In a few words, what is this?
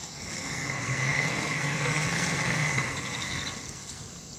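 insects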